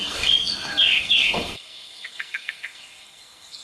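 Birds chirping: short whistled notes, many sliding down in pitch. A little over one and a half seconds in they cut off suddenly, leaving only a few faint, quick chirps.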